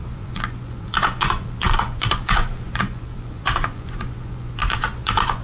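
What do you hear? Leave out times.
Typing on a computer keyboard: quiet clusters of keystrokes with short pauses between them.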